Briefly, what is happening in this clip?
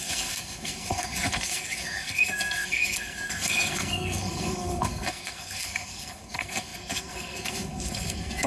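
Loose walling stone and rubble being shifted by gloved hands: scraping and rustling, with several sharp clacks of stone on stone. Birds chirp now and then.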